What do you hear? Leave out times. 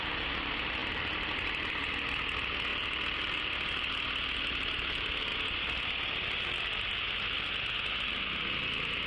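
A MAN fire engine's diesel engine runs steadily at idle and keeps running as the appliance moves out of the bay onto the road.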